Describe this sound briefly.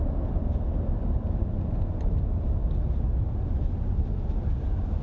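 Steady low rumble inside the cabin of a 2017 Ford F-150 Raptor under way: its 3.5-litre twin-turbo V6 and road noise, with no sharp events.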